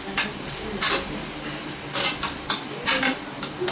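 Wardrobe frame poles and plastic connectors being handled and fitted together: a series of short, irregular clicks and taps.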